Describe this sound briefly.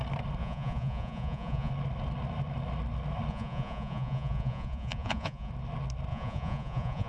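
Steady rush of wind and tyre noise from a racing bicycle moving fast on wet road, deep and heavy in the low end. A few sharp clicks break in now and then.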